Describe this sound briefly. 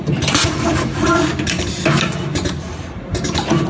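Parovi PRV-WP-5505 automatic wire cutting, stripping, crimping and tinning machine running its automatic cycle: a steady patter of small mechanical clicks and clacks.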